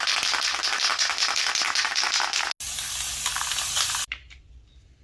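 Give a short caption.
Aerosol spray-paint can shaken hard.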